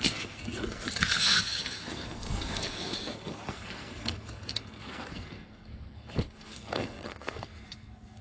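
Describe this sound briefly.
Rustling and scraping of a paratrooper's clothing, equipment and parachute lines against tall grass.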